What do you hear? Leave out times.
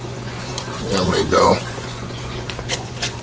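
Silicone whisk stirring rice pudding in an enameled cast-iron pot: faint, scattered light ticks over a steady low hum.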